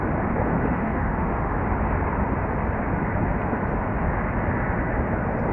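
Steady low rumble of distant road traffic, an even wash of noise with no distinct events.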